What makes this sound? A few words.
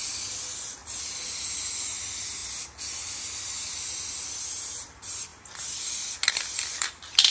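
spray can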